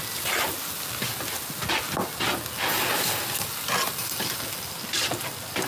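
Meat sizzling on a barbecue grill, with metal tongs clicking and scraping on the grill grate as the pieces are turned. One sharp metallic clank about two seconds in.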